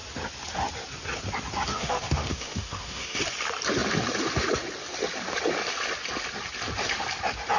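Dogs moving through brush and undergrowth on a trail: irregular rustling, crackling and footfalls among leaves and twigs, with dog sounds mixed in.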